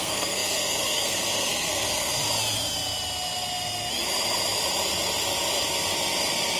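Electric drill motor running continuously with a steady whine; its pitch dips for about a second midway, then rises again.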